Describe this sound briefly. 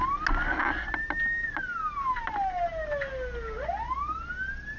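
Emergency vehicle siren heard from inside the van cabin: slow wails rising and falling.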